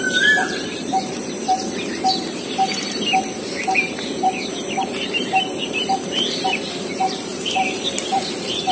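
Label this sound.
bird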